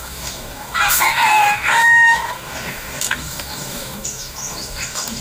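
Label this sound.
rooster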